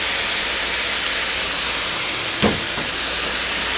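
Fried rice with soy sauce sizzling steadily on a hot Blackstone flat-top griddle, with one short knock about two and a half seconds in.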